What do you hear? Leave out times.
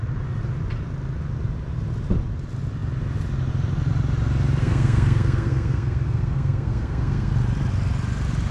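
Street traffic: a steady low rumble of engines.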